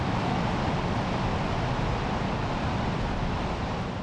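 Steady rush of wind buffeting the microphone, with sea surf washing behind it.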